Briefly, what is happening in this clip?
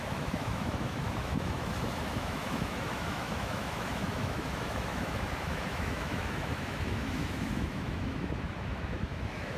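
North Sea surf breaking and washing up over the sand in a steady hiss of foam, with wind rumbling on the microphone.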